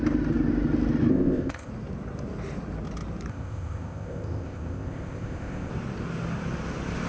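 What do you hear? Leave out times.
Honda VFR400 NC30's V4 engine idling steadily.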